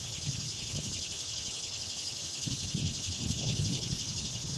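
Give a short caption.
Insects buzzing in a loud high chorus that swells.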